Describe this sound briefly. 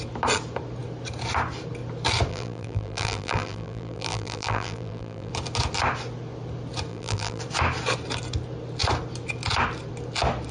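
Kitchen knife slicing a shallot into slivers on a wooden cutting board.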